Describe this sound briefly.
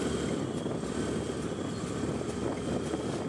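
Wind buffeting a helmet-mounted phone's microphone while a Honda scooter rides along at steady speed, its engine running underneath the wind noise.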